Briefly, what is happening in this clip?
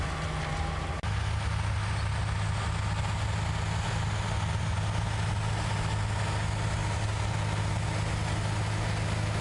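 Claas tractor's diesel engine running steadily under load, pulling a Lemken cultivator through the soil.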